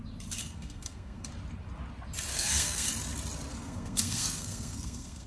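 Small toy RC helicopter's electric rotor motor and plastic gears whirring as the blades spin, with a louder hiss of air in the middle.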